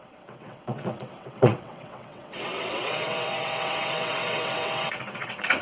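A few sharp knocks, then a Bosch cordless drill spins up with a short rising whine about two and a half seconds in and runs steadily for about two and a half seconds, driving a screw through a metal hinge into the chipboard panel, before stopping abruptly.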